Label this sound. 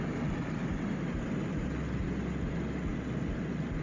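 inflator fan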